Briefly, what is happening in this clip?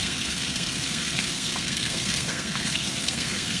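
Bone-in meat pieces sizzling steadily in hot oil in a black wok, stirred with a wooden spatula that scrapes and taps against the pan now and then.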